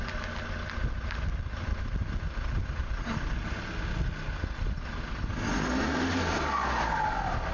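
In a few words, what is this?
car exhaust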